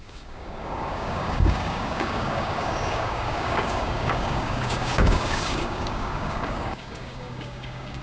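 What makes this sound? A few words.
thump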